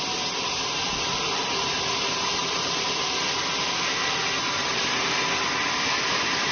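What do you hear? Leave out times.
Horizontal band sawmill running steadily, its blade cutting through a wet teak log: a dense, even hiss of sawing with a steady whine on top.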